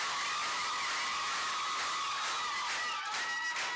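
A crowd cheering and shouting loudly, with high, wavering held calls rising above the din.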